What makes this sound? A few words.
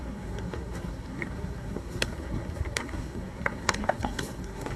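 toy gun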